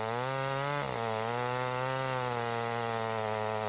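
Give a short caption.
McCulloch 10-10 Automatic two-stroke chainsaw idling.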